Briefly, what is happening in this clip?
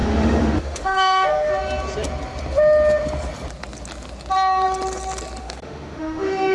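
Two-tone horns of British locomotives sounding again and again in short blasts, high note and low note alternating, clip after clip with abrupt cuts between them.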